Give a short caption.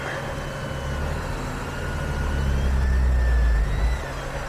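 Jeep Wrangler JK being winched out of a snowy ditch: a vehicle winch pulling under load with the engine running.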